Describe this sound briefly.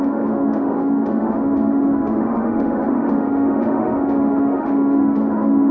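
Large hanging bronze gong played continuously with a soft felt mallet.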